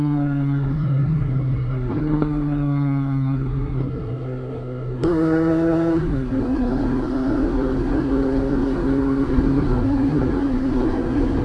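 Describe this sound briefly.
Triumph Street Triple RS's 765 cc three-cylinder engine running through an aftermarket SC-Project S1 exhaust while riding.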